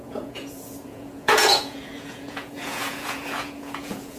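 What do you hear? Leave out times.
A utensil clinking against disposable aluminium foil pans of macaroni and cheese.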